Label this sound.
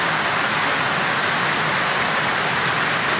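rain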